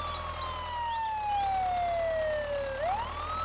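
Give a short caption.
Emergency-vehicle siren wailing.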